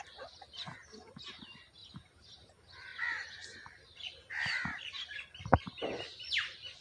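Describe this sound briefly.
Small birds chirping and twittering in quick clusters of high trills.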